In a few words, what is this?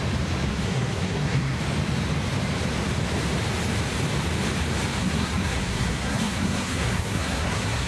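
freight train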